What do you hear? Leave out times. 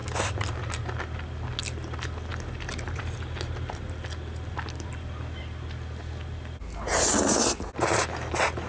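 Close-miked slurping of spaghetti in meat sauce, loud quick slurps in groups of two or three, with quieter chewing between them.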